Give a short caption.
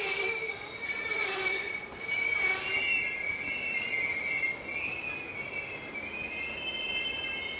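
Steel wheels of passenger coaches squealing against the rails as the train rolls slowly around a curve.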